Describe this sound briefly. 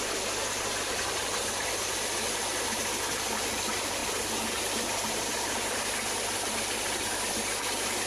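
Steady bubbling and splashing of air lines aerating a concrete koi pond, air breaking the water's surface in several spots.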